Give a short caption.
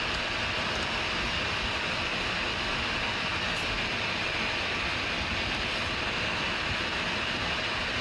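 Steady room noise: an even hiss with a faint, constant hum, broken only by a few faint clicks.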